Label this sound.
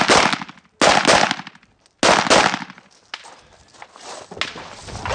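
gunfire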